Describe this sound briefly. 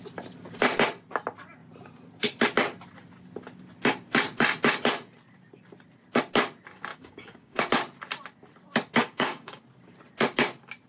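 Electric drill running.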